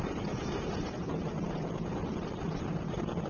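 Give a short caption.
Boat engine running at a steady, unchanging speed, a loud even drone with no break.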